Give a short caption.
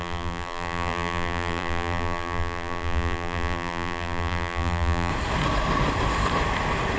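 Wind rushing and buffeting over the camera microphone during a downhill ski run, with skis hissing over the groomed snow.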